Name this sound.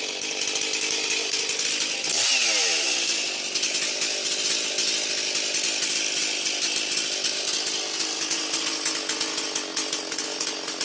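chainsaw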